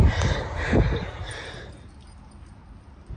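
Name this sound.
wind noise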